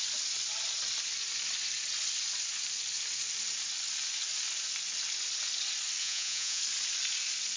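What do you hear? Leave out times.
Chicken pieces and garlic cloves frying in olive oil in a paella pan: a steady sizzle with a few faint clicks.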